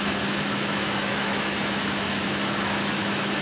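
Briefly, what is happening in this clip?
Busellato JET 200 RT CNC router running a machining pass on a cabinet end panel: a loud, steady machine noise with a strong hum and a fainter high tone, and a few brief clicks along the way.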